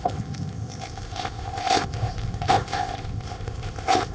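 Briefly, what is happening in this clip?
Knife chopping the root ends off a bunch of spring onions on a round wooden chopping block: about six sharp knocks of the blade on the wood, spaced irregularly.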